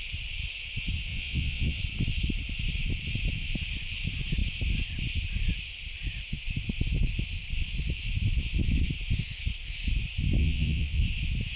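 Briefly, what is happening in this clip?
A dense chorus of cicadas: a steady, high-pitched buzz.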